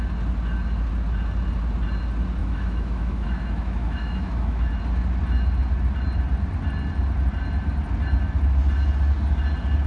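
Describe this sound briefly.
A train running by with a steady heavy low rumble.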